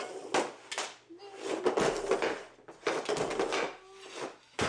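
Hockey stick blade clacking against a hard dryland training puck on plastic dryland flooring tiles, a run of sharp, irregular knocks from stickhandling and shooting, with the puck scraping and clattering across the tiles.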